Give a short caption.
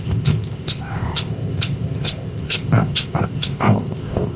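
Small pestle clicking against a miniature stone mortar as white batter is pounded and ground. A few scattered taps come first.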